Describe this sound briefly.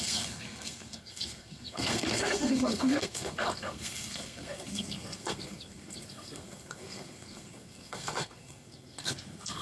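Chickens calling.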